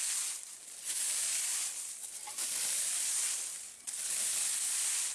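Garden rake dragged through dry leaves and dead grass in scratchy strokes, four in a row, each about a second long.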